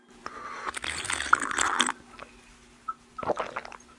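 Someone drinking water from an insulated water bottle: water sloshing and gulping for about two seconds, then one brief further sound a little later.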